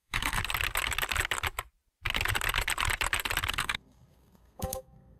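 Computer keyboard typing, in two rapid runs of about a second and a half each with a short break between, followed by a sharp double click about four and a half seconds in.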